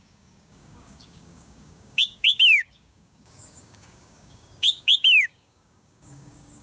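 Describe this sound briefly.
Female red-whiskered bulbul giving sharp, chattering 'jiak' calls.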